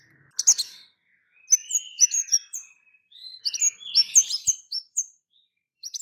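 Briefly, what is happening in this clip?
Orange-headed thrush (kemade) giving loud, sharp, high chip calls ('cit') in quick clusters, mixed with short twittering phrases.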